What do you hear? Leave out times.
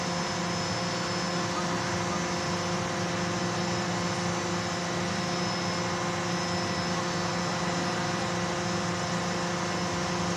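Steady hum of hydraulic machinery with several held tones: the hydraulic pump motors of a CNC hydraulic die forging hammer running idle, with no hammer blows.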